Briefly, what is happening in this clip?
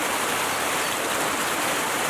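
A rocky woodland brook rushing over small cascades in a steady wash of water sound.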